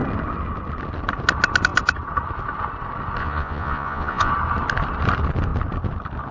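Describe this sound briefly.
Fat-tire e-bike being ridden.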